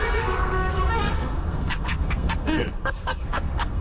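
Lorry air horn sounding a held chord of several tones, which cuts off about one and a half seconds in, over the steady drone of the truck's engine and road noise in the cab. A few short sharp sounds follow.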